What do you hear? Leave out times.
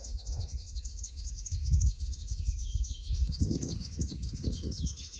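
Birds calling in the early-morning chorus: rapid, high repeated chirps and trills throughout, over irregular low rumbles on the microphone.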